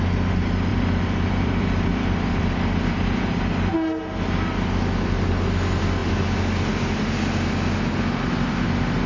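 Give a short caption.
Metro-North M2 electric multiple-unit train running at the platform, a loud, steady drone with a constant low hum.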